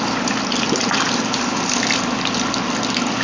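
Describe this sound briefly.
Water running steadily from a garden hose, a soft even gush with faint scattered splashing ticks.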